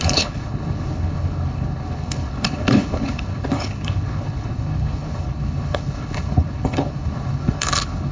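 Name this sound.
toy car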